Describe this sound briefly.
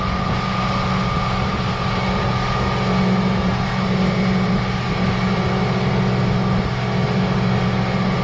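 Fishing boat's engine running steadily, a loud even drone.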